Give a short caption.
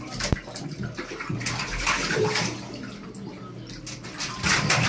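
Dog pawing and splashing in shallow bathwater, claws scraping the bathtub.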